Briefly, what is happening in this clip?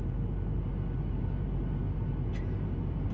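Steady cabin noise inside a Boeing 737-800.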